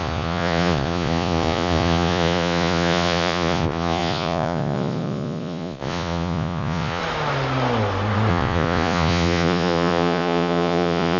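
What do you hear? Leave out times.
Rally car engines revving hard on a gravel stage, the pitch climbing and dropping back again and again through gear changes.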